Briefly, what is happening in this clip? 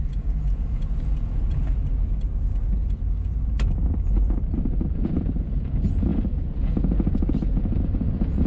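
Car engine and road noise heard from inside the cabin while driving through town streets.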